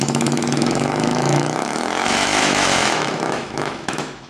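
Straight-piped Chinese 110cc quad's single-cylinder four-stroke engine running loud. It revs up about one and a half seconds in, drops back, and dies down near the end.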